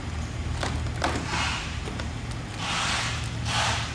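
Wooden dowels clicking twice against a wooden table leg frame about a second in, then a few short scraping rubs as they are pushed into the frame's drilled holes.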